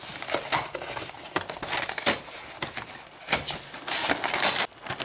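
A cardboard cereal box being torn open and its inner bag crinkled: irregular crackling, tearing and clicking.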